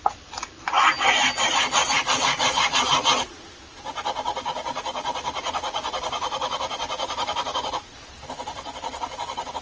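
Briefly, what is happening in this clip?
Medium steel-nib fountain pen writing on dot-grid paper: a faint scratching of the nib, first in short separate strokes.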